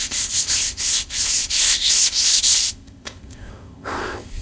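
A wooden axe handle being hand-sanded with sandpaper to knock off its edges: quick back-and-forth rasping strokes, about two or three a second, that stop about three seconds in, followed by one faint swish near the end.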